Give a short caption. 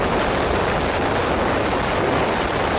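Steady rush of wind over the microphone, mixed with tyre noise on a gravel road, from an e-bike ridden at speed.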